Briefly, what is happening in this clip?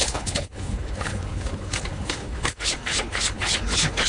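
Newspaper pages rustling and flapping as a cat bats at them quickly with its paw.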